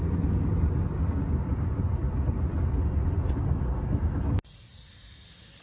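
Steady low rumble of road and engine noise inside a moving car's cabin. Near the end it cuts off suddenly to a quieter, steady high-pitched buzz: a rattlesnake rattling in warning.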